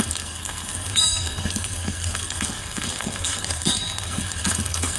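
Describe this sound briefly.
Food frying in a miniature wok.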